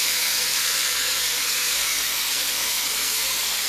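Seasoned pork pieces frying in hot oil in a pot, a steady sizzling hiss.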